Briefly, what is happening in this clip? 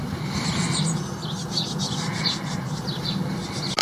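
Tits calling around a nest box with young about to fledge.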